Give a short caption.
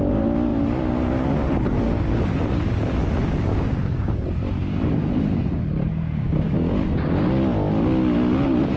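Enduro motorcycle engine running hard over a rough dirt trail. Its pitch repeatedly climbs and drops as the rider works the throttle and gears.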